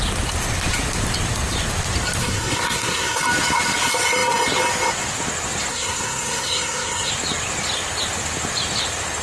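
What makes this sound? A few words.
campfire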